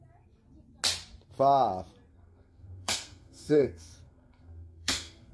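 A man slapping himself across the face with his hand: three sharp slaps about two seconds apart.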